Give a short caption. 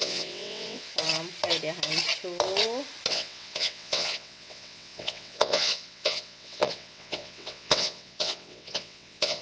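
Diced tomatoes and onion paste sizzling in hot oil in an aluminium wok while being stirred with a metal spatula.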